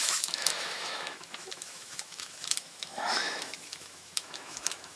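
Soft crinkling and scratching of a plastic blind-box pouch as a small plastic scalpel tool picks at it without cutting through, with a few scattered clicks and two or three breaths through the nose.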